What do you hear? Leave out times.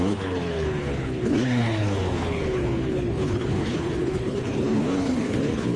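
KTM two-stroke enduro motorcycle engine revving up and down constantly under the rider's throttle as it picks through the trail.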